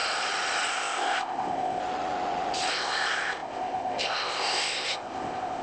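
Bench belt sander running steadily while a hatchet's steel blade is pressed against the moving belt, grinding with a hiss in three passes that stop and start: the dull edge being sharpened.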